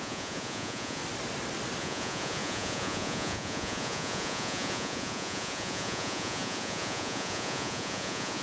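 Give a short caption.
A typhoon-swollen mountain river rushing in full flood, mixed with storm wind and rain buffeting the microphone.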